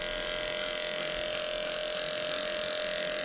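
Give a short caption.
Cordless electric dog clippers running with a steady hum as they cut through a matted, muddy coat on a small dog's legs and feet.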